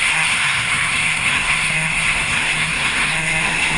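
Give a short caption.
Porsche Carrera S's flat-six engine at track speed, heard under a steady rush of wind on the microphone and road noise, with the engine pitch rising slightly a couple of times.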